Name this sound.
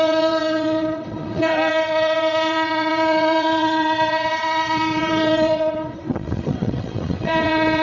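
train horn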